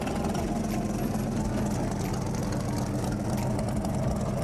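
V8 engine of a red second-generation Corvette Sting Ray coupe running steadily at idle as the car creeps through the lot.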